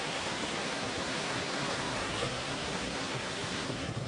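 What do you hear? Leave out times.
Waterfall cascading over rock ledges.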